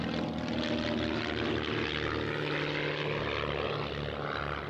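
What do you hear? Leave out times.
Two Van's RV-8 propeller aircraft flying a close formation pass, their piston engines droning with the note sliding in pitch.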